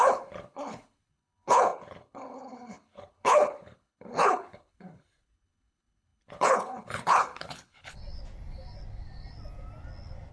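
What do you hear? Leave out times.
A canine barking.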